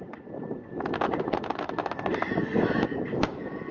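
Aerial fireworks bursting: several sharp bangs with crackling between them, the loudest bang about three and a half seconds in.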